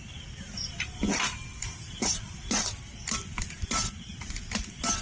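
Spatula knocking and scraping against a kadai while stirring the potato and minced chicken cutlet filling. The strikes come roughly twice a second, starting after about a second and a half, some with a short metallic ring.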